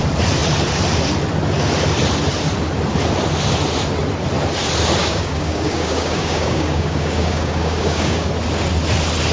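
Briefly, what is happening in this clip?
Motorboat engine running steadily under way, a constant low hum, with water rushing past the hull and wind buffeting the microphone.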